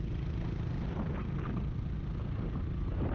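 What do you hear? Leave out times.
Motorcycle engine running at a steady cruise under heavy wind noise on the microphone, the engine note dipping briefly a few times.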